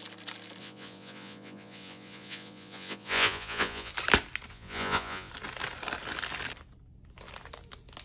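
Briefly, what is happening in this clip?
Plastic packaging being torn open and handled, crinkling in irregular bursts with a few short pauses.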